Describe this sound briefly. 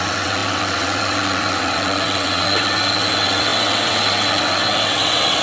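Mitsubishi Fuso Fighter HD truck's diesel engine running steadily as the truck drives over a dirt road, growing louder as it approaches and passes close.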